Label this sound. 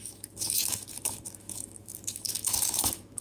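plastic film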